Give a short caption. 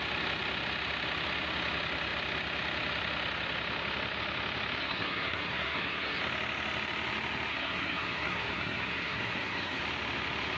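New Holland 480 tractor's three-cylinder diesel engine running steadily under load, powering a wheat thresher through its PTO shaft, together with the thresher's drum and fan running as one dense, unbroken mechanical noise.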